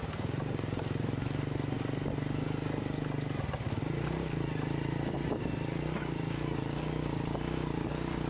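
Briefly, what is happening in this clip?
Motorcycle engine of a remork-moto tuk tuk running steadily while under way, with road and wind noise.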